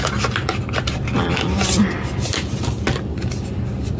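Photocards and small card-type album packages being handled and shuffled: an irregular run of light clicks, taps and short rustles.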